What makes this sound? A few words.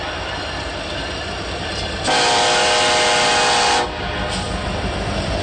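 train horn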